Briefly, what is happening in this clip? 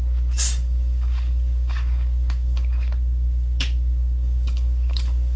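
Low steady hum under faint scattered clicks and rustles as a plastic cola bottle is picked up and handled.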